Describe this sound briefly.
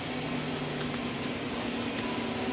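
A motor running steadily with a low drone and a hiss over it, and a few faint clicks scattered through.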